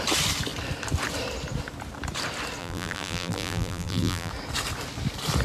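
Footsteps on dry leaf litter: irregular steps and rustling with no steady rhythm, the sharpest rustle about a third of a second in.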